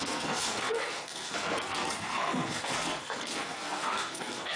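A dog making short vocal play noises while wrestling on a bed, with scuffling on the bedding.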